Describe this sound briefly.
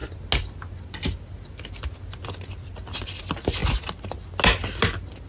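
Discs snapping off the plastic centre hubs of a steelbook's disc trays.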